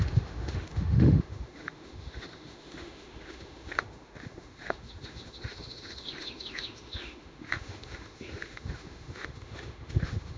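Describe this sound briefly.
Footsteps on a gravel and leaf-covered forest path, a steady walking pace of short crunches.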